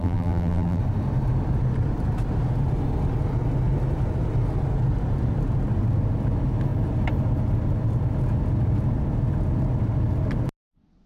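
Car driving along a rural road, heard from inside the cabin: a steady, low engine and road noise with a few light ticks. It cuts off suddenly near the end.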